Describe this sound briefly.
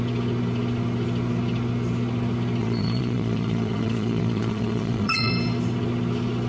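Sunbeam microwave oven running with a steady low hum.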